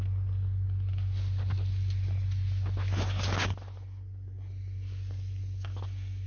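Rustling of a handheld camera being moved against blankets or fabric, over a steady low hum. A louder rustle builds about two and a half seconds in and stops abruptly, and the hum drops right after it.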